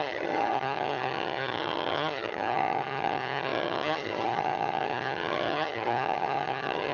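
A homemade circular-saw rig ripping a log lengthwise, its engine and spinning blade running loudly. The pitch dips and recovers every second or two as the blade bites into the wood under load.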